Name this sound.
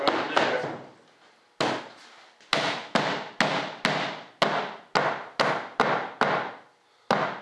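mallet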